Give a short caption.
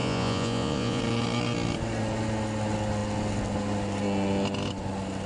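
Small motorcycle engine running under way, heard from the rider's seat, its pitch rising and falling gently with the throttle.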